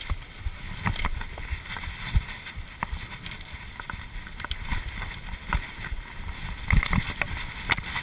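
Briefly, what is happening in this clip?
Cube LTD Pro hardtail mountain bike ridden fast over rough dirt singletrack: a steady rush of tyres on the dirt and air past the microphone, broken by frequent sharp knocks and rattles from the bike as it hits bumps and roots.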